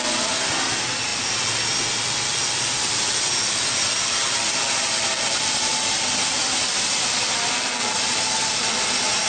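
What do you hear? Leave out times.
Conrad 450 quadrocopter's four electric motors and propellers whirring in flight, a hissing buzz whose pitch bends up and down and whose level rises and falls as it manoeuvres. A few low thumps sound over it.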